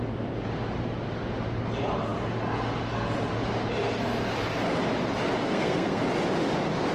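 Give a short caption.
Sotetsu electric commuter train pulling out over the station's points, its wheels running on the rails with a steady rail noise.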